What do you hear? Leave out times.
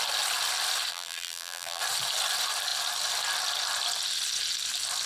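Butter and brown sugar sizzling and crackling steadily as they melt in a nonstick frying pan, stirred now and then with a silicone spatula.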